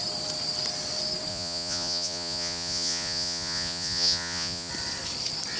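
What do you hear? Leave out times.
Steady high-pitched drone of insects, with a few faint clicks.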